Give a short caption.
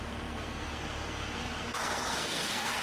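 Rain falling on a wet street.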